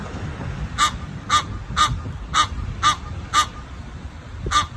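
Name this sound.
goose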